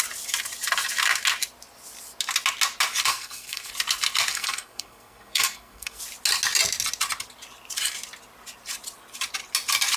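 Clicks, taps and light scrapes of a screwdriver and gloved hands working a small circuit board loose from a laptop's plastic chassis. They come in scattered little clusters with short quiet gaps, and one sharp click falls a little before the middle.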